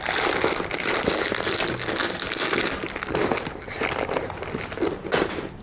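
Crinkly rustling of a Magpul DAKA tool pouch as hands rummage through it and move the tools inside, with many small clicks and a brief louder rustle near the end.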